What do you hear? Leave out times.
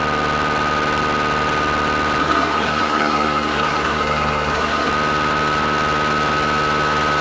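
AM radio loudspeaker sounding electromagnetic interference from an LCD monitor, picked up through a hand-held copper-wire antenna: a loud steady buzz made of many tones, with a high whine that drifts slowly upward in pitch.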